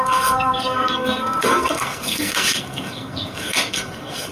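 Three sharp clacks about a second apart as a pigeon cage's door and latch are worked open, with chicks cheeping faintly in the first second or two.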